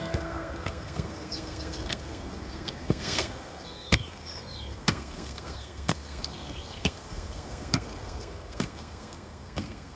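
A hand hoe striking dry clay soil, one sharp chopping knock about every second, with a few short high chirps in between.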